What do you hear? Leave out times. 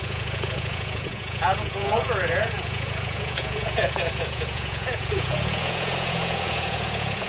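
Lifted Toyota 4Runner's engine idling and revving in repeated rising bursts as it climbs a steep rock ledge.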